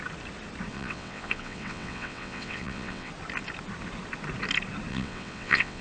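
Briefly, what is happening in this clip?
Canoe paddles pulling through river water, with a splash and gurgle at each stroke over a steady rush of water along the racing canoe's hull.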